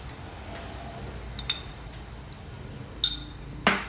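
Metal ladle clinking against the side of a stainless steel soup pot: a couple of light clinks about one and a half seconds in, a ringing clink a little after three seconds, and a louder knock near the end.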